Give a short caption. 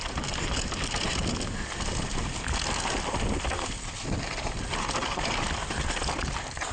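Wind buffeting the microphone of an action camera on a downhill mountain bike at speed on a dirt trail, with the tyres rolling over dirt and roots and the bike rattling in short knocks throughout.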